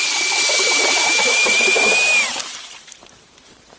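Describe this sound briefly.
Cordless drill driving an ice auger through river ice.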